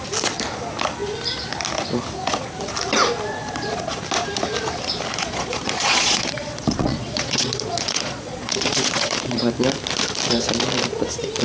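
Crinkling and rustling of a Pocky pack's plastic wrapper and cardboard box as they are handled and opened, with one sharp crack about three seconds in, the loudest sound. The crinkling grows busier in the second half.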